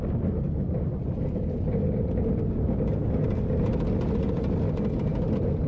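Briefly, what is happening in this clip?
Intamin hydraulic-launch roller coaster train running at speed through its circuit: a loud, steady rumble of the wheels on the steel track, mixed with wind rushing over the on-ride camera.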